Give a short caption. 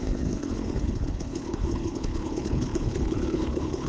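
Dirt bike engine slowing down.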